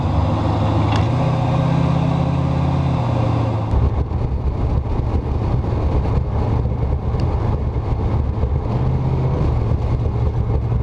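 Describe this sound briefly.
Engine and exhaust of a 1956 Chevrolet pickup running under way, its low note rising and falling with the throttle, heard from a camera mounted on the outside of the truck with road and wind noise.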